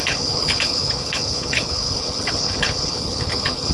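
Steady high-pitched insect trill, with scattered short sharp clicks over a low rumble.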